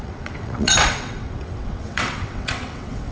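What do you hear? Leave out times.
Kitchenware clinking: four sharp knocks.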